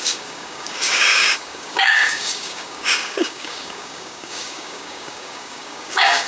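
Catahoula puppy barking, about six short barks in an uneven run with a long pause before the last one about five and a half seconds in.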